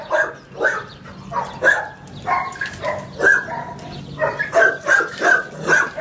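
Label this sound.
dog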